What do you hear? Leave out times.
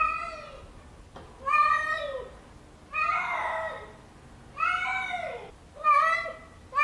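Male cat's mating call.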